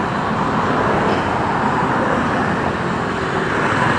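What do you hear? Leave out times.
Steady running noise of a motorcycle moving through city traffic, heard from the bike itself.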